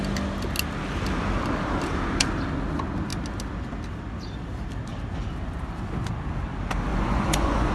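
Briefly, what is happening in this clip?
A home-made wooden bucksaw being handled and adjusted, its metal chain clinking, with a few sharp clicks.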